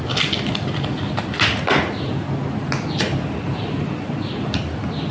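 A cigarette lighter clicking as a cigarette is lit: two sharp clicks about one and a half seconds in, a few softer clicks, and another sharp click near the end.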